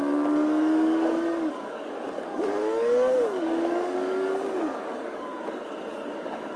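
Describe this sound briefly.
A vehicle engine revving.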